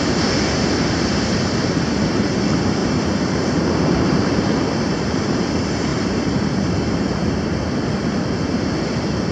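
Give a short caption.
Ocean surf breaking and washing over lava rocks.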